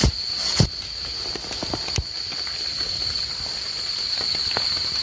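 A steady high-pitched insect drone, with a few sharp knocks and scrapes from hands and a tool digging through wet leaf litter and soil to free termite mushrooms.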